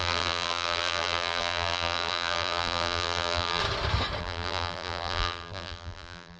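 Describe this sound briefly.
Power tool running in two long runs with a fast, even rattle.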